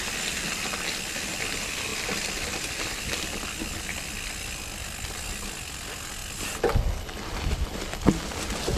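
Mountain bike rolling down a dirt forest trail, its tyres running over leaf litter with the odd small click. In the last two seconds or so it hits rough ground, with a run of heavy thumps and knocks.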